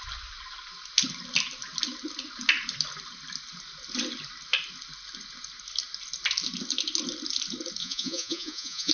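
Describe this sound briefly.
Kitchen tap water running into a sink and splashing over a vacuum filter being rinsed by hand, with uneven splashes as the filter is turned in the stream.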